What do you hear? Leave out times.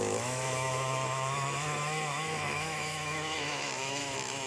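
Small petrol engine of a remote-control powerboat running, with a buzzy, chainsaw-like note.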